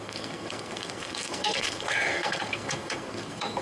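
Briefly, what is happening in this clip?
Metal clicks and clinks of a socket and extension working the bolts of a rear wheel hub assembly, loosened one by one.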